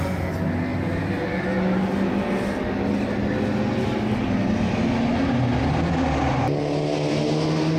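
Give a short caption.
Racing car engines on a circuit, their notes rising and falling as the cars accelerate and pass.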